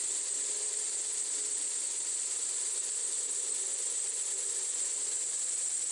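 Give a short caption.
Small electric motors and metal gearing of a Meccano model potato harvester and tractor running: a steady high whine with mechanical rattling, and a lower motor hum that switches on and off several times.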